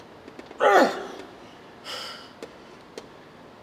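A person's loud, short exertion groan about a second in, falling in pitch, then a sharp breath out about a second later.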